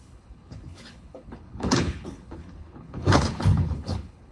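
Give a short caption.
Hollow plastic panels of a resin storage shed banging and clattering as they are knocked and worked loose: a few separate knocks.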